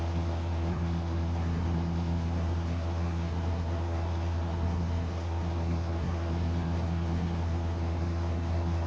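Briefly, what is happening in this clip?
Cessna 172's piston engine and propeller droning steadily in flight, with wind noise on a microphone mounted outside on the wing.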